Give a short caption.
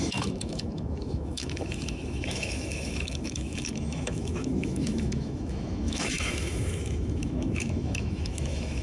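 Spinning reel and tackle being handled on an ultralight rod: scattered metallic clicks and clinks.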